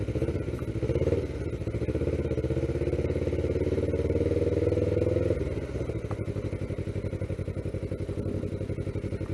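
Kawasaki ER-5's parallel-twin engine running at low speed, rising briefly about a second in, then dropping to a lower steady note about five seconds in as the bike slows and pulls up. The engine sound cuts off suddenly near the end, leaving only faint background.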